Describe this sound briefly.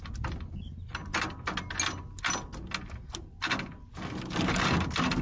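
Irregular knocks, clatters and splashing as a net fish trap is hauled and worked against the side of a boat's hull.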